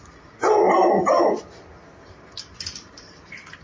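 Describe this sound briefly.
A dog barking in three short bouts.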